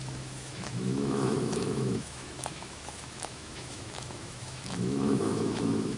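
A rough collie licking and mouthing her paw, with small wet clicks, and twice a low groan about a second long, about half a second in and again about four and a half seconds in, over a steady low hum.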